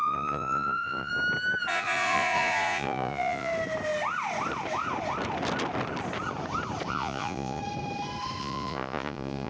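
Fire engine siren winding up in a rising wail, cut across about one and a half seconds in by a horn blast of about a second, then falling away. It switches to a fast yelp of about three sweeps a second, and near the end to a two-tone hi-lo, over the truck's diesel engine as it pulls away.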